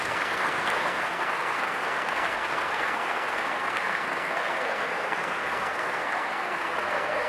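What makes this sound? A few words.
applause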